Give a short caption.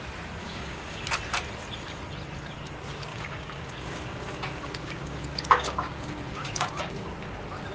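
Ducklings peeping now and then with short high calls while they paddle and dabble in a shallow metal basin of water, with small splashes and drips. A steady low hum runs underneath.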